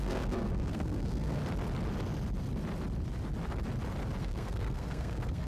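Loud, steady rush of wind buffeting the microphone.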